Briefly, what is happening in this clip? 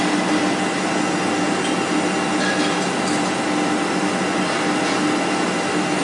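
Steady machine hum with a few faint, soft ticks.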